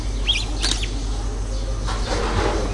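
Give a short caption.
Birds chirping.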